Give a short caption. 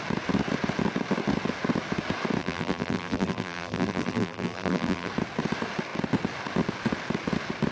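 Fireworks finale barrage.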